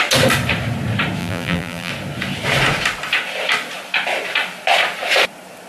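Handling sounds of getting dressed at a wardrobe: a couple of sharp knocks of the wardrobe door near the start, then rustling of a fleece jacket, clothes and hangers, with a few light clicks and scrapes.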